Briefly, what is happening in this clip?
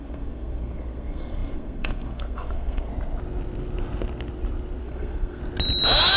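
Cordless drill boring pilot holes into the thin plywood frame of a 4x5 view camera's ground-glass holder. There are two runs.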